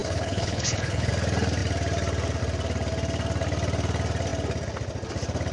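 Motorcycle engine running steadily at low revs, with a dip in the middle, while riding along a rough dirt track.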